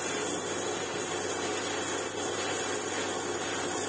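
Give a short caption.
Truck-mounted borewell drilling rig running steadily as it bores, its engine and drilling machinery making a loud continuous drone.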